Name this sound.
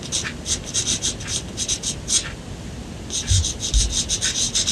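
pastel pencil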